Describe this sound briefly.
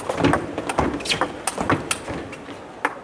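Table tennis rallies: a celluloid ball clicking sharply off rubber bats and bouncing on the table in quick, irregular strikes, over crowd noise in a large hall.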